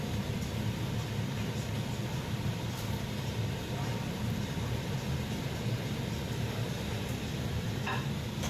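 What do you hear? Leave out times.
Gas burner flame running under an upturned wok, making a steady low rumble.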